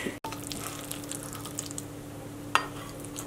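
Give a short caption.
Wooden rice paddle working through freshly cooked white rice in a clay donabe pot: soft scrapes and squishes.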